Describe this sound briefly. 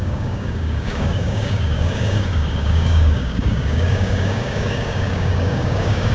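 Toyota Land Cruiser 200 Series V8 engine running at low revs as the four-wheel drive crawls over ruts and rocks, a steady low rumble.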